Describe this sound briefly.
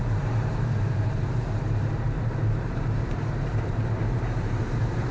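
Mercedes SLK 55 AMG's V8 running as the open-top car drives along, under steady road and wind noise.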